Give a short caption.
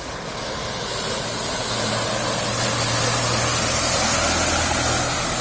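Mahindra Bolero 4x4's engine running steadily as the SUV drives through deep mud, growing louder as it comes close, with a steady high hiss over it.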